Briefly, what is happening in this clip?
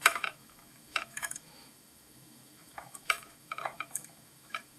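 Coin-cell battery being fitted into its holder on a NAS motherboard by hand: a series of small, irregular clicks and taps.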